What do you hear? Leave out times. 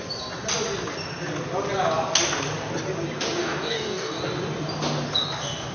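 Table tennis balls clicking sharply and irregularly off bats and STAG tables in rallies, several games going at once, over background chatter in a large hall.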